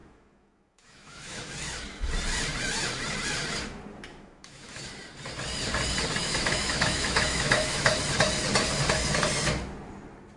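Motors of a small two-axis drilling machine running: an electric drill and 12 V DC motors turning lead screws. They make a mechanical whir with a wavering whine that starts about half a second in, cuts out briefly about four seconds in, and fades out near the end.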